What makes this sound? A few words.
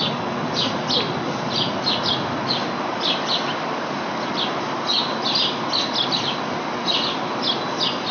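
sparrow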